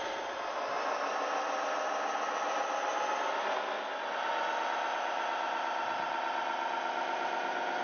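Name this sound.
RC truck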